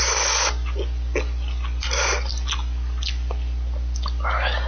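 A person slurping instant cup-ramen noodles, with a loud slurp at the start. Then chewing, with scattered short mouth clicks and smacks.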